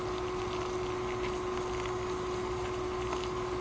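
Boiling water poured from an electric kettle into an instant-ramen packet, a faint steady pour.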